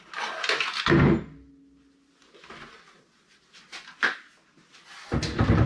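Handling noises from a large 1/5-scale RC truck on a wooden workbench: rustling, then a heavy thunk about half a second in as it is set down, with a brief ringing after. A small click follows, and more knocking and rustling come near the end.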